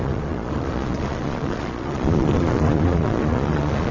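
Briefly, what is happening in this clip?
Small waves washing onto a sandy beach.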